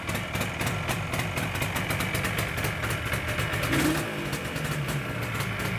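1976 Yamaha RD400's air-cooled 400cc two-stroke parallel twin running steadily after a cold start, with a fast, even exhaust pulse. The note swells briefly about three and a half seconds in.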